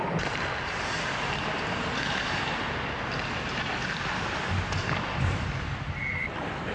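Ice hockey play heard close to the goal: skate blades scraping the ice and sticks knocking on the puck and ice, an even hiss with scattered knocks and a few dull thumps about four and a half seconds in.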